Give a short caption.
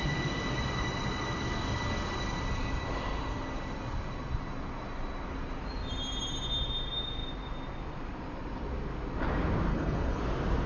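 Bucharest metro train at the platform.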